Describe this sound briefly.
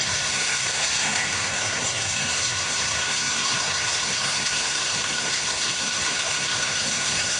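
Bench-type grinding wheel running steadily with a sickle's steel blade held against it, grinding the edge: an even high whine over a hiss, with no let-up.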